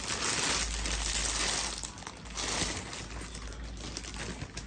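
Plastic packaging crinkling and rustling as an item is handled out of its wrapping, busiest for about the first two seconds, with a shorter rustle about halfway through and fainter handling after.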